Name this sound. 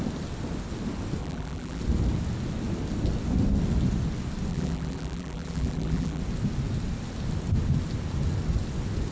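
thunderstorm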